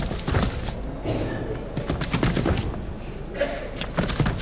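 Quick footsteps on stage boards, coming in three short bursts of knocks.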